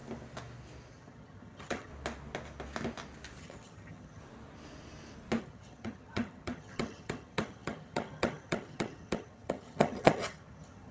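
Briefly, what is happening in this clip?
A knife cutting a slice from a cake in a metal pan: a series of small clicks and scrapes as the blade saws down.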